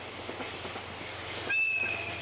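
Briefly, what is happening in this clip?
Long freight train of container wagons (the onion train) rolling past on a curving track.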